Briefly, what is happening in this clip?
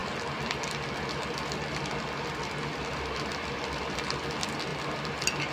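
Fried rice sizzling steadily in a stainless steel pan on an induction cooker, over a low steady hum, with a few faint ticks and crackles.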